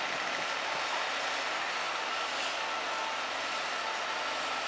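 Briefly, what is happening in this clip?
Caterpillar 323D hydraulic excavator working, its diesel engine running steadily with faint steady tones over it as it swings the emptied bucket back from the truck and digs into the soil.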